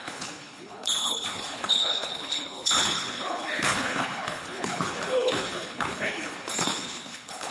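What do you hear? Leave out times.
Basketball bouncing and players' shoes and bodies knocking on a hard gym court during a pickup game, with scattered shouts from the players.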